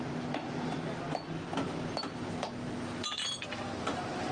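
Hand hammer striking an old car tire in about six sharp knocks at irregular intervals, with a brief clinking rattle about three seconds in, over a steady low hum.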